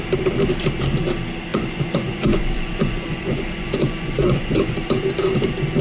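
Irregular light metallic clicks and taps as the collet nut on a 3018-Pro CNC router's spindle is tightened down on a 1/8-inch upcut bit, with one sharper knock about two and a half seconds in, over a faint steady hum.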